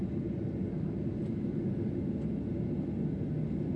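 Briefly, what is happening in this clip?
Steady hum of a Boeing 737-800's CFM56 jet engines heard from inside the passenger cabin.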